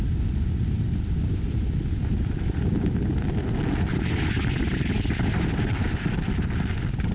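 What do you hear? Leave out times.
Motorboat running at speed: a steady engine drone mixed with rushing water and wind, with no breaks.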